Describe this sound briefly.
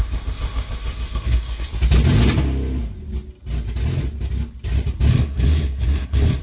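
Honda K24 four-cylinder engine swapped into a Civic starting for the first time.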